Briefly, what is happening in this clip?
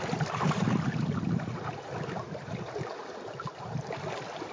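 Small wind-driven lake waves lapping and splashing against shoreline stones in a continuous wash of water.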